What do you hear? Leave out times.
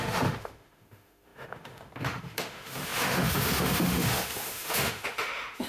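Dog barking.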